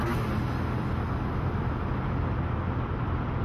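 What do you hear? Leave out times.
Steady road and engine noise inside a moving Honda car's cabin, with a low engine hum under the tyre and wind noise.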